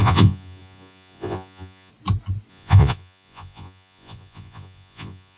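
Typing on a computer keyboard: short clusters of key presses, then a few fainter single taps in the second half.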